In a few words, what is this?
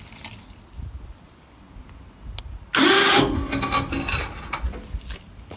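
electric winch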